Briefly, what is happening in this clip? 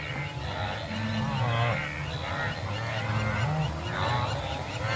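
A series of overlapping animal calls that rise and fall in pitch, over a low steady hum.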